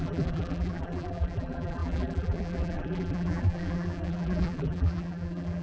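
Scania K230UB bus's diesel engine running steadily under way, a continuous low drone.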